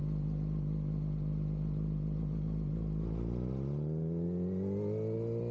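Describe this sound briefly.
Yamaha R6's inline-four engine running at low revs as the motorcycle rolls slowly.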